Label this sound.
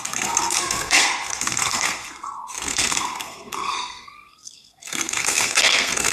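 slate pencil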